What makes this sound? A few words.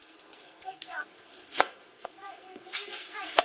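vegetable peeler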